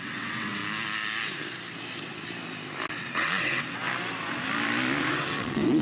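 Motocross bike engine revving up and down as the bike rides the track, fading in from quiet and growing louder.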